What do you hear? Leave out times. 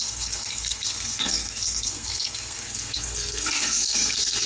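Sweet potato sticks sizzling and crackling in hot oil in an aluminium wok, with a few knocks of metal tongs against the pan as the pieces are lifted out.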